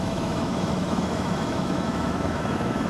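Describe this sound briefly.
Helicopter's turbine engine and rotor running steadily, a constant whine over a low hum.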